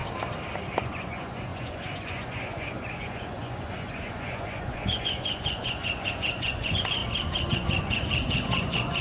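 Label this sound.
chirping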